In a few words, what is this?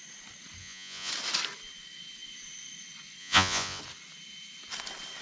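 wooden poles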